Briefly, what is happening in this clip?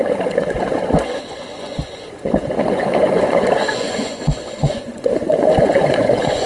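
A scuba diver breathing through a regulator underwater. Each inhale is a short hiss, and each exhale is a burst of bubbling and gurgling.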